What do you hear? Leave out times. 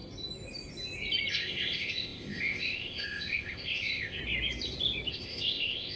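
A litter of four-week-old Bullmastiff puppies squeaking and whining, many short high-pitched squeals overlapping in a constant chatter.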